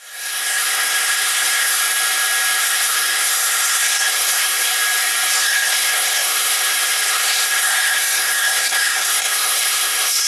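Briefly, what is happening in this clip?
A brief logo sound with a falling whine.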